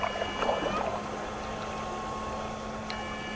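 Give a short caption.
Electric fishing shocker whining.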